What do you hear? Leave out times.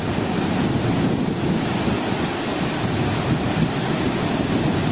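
Steady rushing of water in the open settling tanks of a water treatment plant, with wind buffeting the microphone in an uneven low rumble.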